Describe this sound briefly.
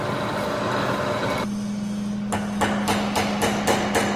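Manual milling machine's spindle starting up and running, its whine rising in pitch as it comes up to speed.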